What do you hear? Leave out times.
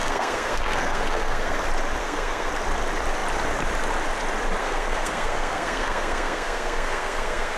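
Fast river current rushing and gurgling close to the microphone.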